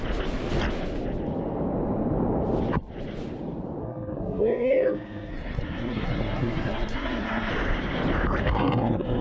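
Whitewater rushing loudly, with wind buffeting the microphone. A sharp knock about three seconds in, then the noise drops for a couple of seconds. A brief shout rises and falls about five seconds in.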